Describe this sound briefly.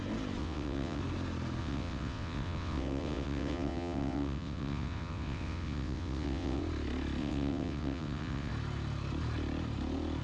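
Dual-sport motorcycle engine running under way, its revs rising and falling as the rider works the throttle.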